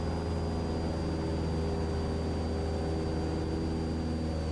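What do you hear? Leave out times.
Cessna 172 Skyhawk's piston engine and propeller running steadily in flight, heard from inside the cockpit, with a thin steady high whine over the engine drone.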